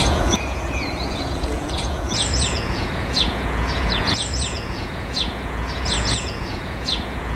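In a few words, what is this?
bird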